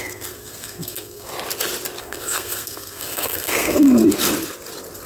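Scattered small snaps, crinkles and rustles of bay laurel leaves and dry twigs being picked off by hand. A brief voice sounds about three and a half seconds in.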